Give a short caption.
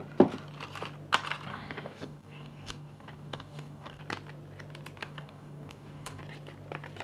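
Paper wrap around a MacBook Pro's MagSafe charging cable being handled and pulled off: crinkling and rustling.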